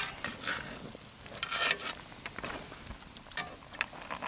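Metal tongs scraping and clicking against a cast-iron camp oven (Dutch oven) as lamb shanks are turned in the gravy, over a faint sizzle from the pot on the coals. The loudest scrapes come a little under two seconds in and again at about three and a half seconds.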